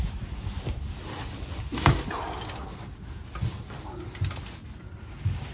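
Scattered light metallic clicks and knocks of a spanner working the crankshaft bolt as a diesel van engine is turned over by hand, the sharpest about two seconds in.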